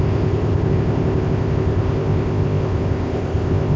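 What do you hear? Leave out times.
Steady cockpit drone of an Airbus A320 full flight simulator on a single-engine approach: constant simulated airflow and engine noise with a low hum, unchanging throughout.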